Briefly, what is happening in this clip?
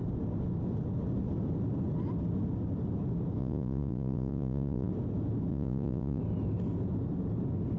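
Airbus A330-200 jet engines at takeoff thrust, heard from inside the cabin over the wing: a steady, deep rumble through the takeoff roll, liftoff and initial climb.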